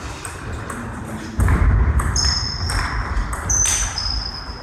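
Table tennis rally: the ball clicks off the bats and the table. Sports shoes squeak on the gym floor twice, about two and a half and three and a half seconds in, as a player lunges. A dull low thud comes about one and a half seconds in.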